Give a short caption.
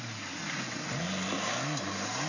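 Suzuki Vitara off-road special's engine revving hard, its pitch repeatedly climbing and dropping with throttle and gear changes, over a haze of tyre and gravel noise.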